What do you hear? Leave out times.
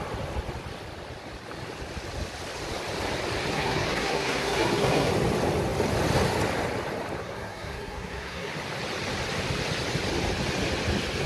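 Sea waves breaking and washing up a beach.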